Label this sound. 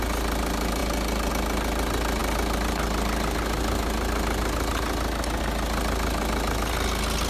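diesel engine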